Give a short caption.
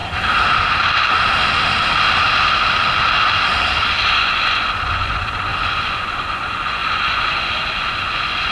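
Air rushing over the microphone in paraglider flight: a steady hiss with a ringing whistle and a low rumble.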